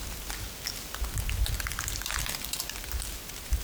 Sound effects > Natural elements and explosions
dripping rain hitting leaves 1
Dripping rain in forest hitting leaves. Sounds like a fire. Location: Poland Time: November 2025 Recorder: Zoom H6 - SGH-6 Shotgun Mic Capsule